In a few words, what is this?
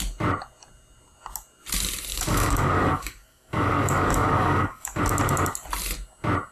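servo motor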